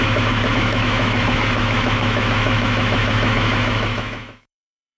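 Upturned ink refill bottle gurgling as it drains into an Epson ET-4800 printer's ink tank: a fast, even run of small bubbling blips over a steady low hum. It cuts off abruptly near the end.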